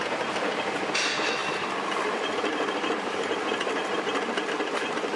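Vegetable cutting machine running steadily with a continuous mechanical rattle. About a second and a half in the sound turns brighter and hissier.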